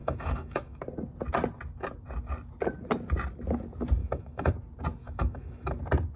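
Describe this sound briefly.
Irregular clicks, taps and light scrapes of a screwdriver and hands working on a small space heater's plastic housing and power-cord wires, with a few sharper knocks.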